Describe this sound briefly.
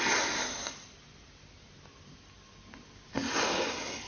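Cotton embroidery thread being drawn through cross-stitch fabric.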